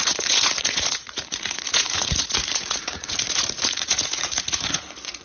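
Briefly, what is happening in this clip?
Foil Yu-Gi-Oh! booster pack wrapper crinkling and tearing open in someone's hands.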